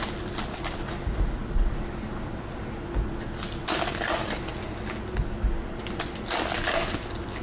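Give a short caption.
Foil trading-card pack wrappers crinkling and tearing.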